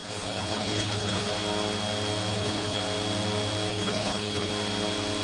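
Quadcopter camera drone in flight, its propellers and motors making a steady buzz with a thin high whine over it. The sound fades in over about the first second.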